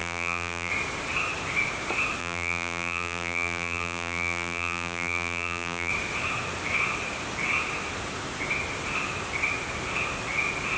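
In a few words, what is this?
stream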